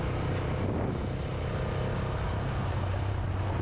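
Vehicle engine and road noise: a steady, even drone while driving along at constant speed.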